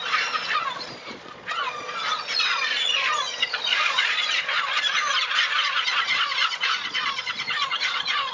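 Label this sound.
gull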